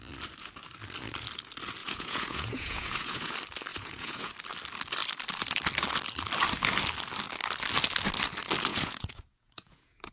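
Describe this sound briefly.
Thin clear plastic toy bag being crinkled and torn open by hand, a dense run of crackling and rustling.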